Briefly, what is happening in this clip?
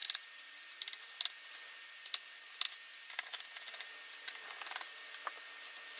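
Irregular sharp clicks and light rattles of a small screwdriver and loose screws against the plastic bottom case of a Dell Inspiron M5010 laptop as its base screws are taken out.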